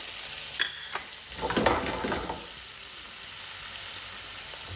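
Flathead fillets frying in a mix of butter and oil in a frying pan: a steady sizzling hiss, with a louder flurry of crackling about two seconds in.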